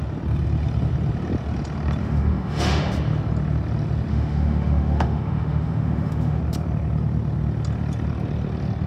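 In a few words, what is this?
landing gear strut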